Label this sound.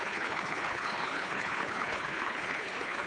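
audience applause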